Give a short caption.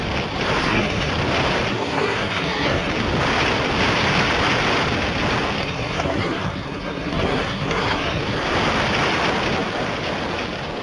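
Wind buffeting the microphone of a small camera carried aloft on a kite.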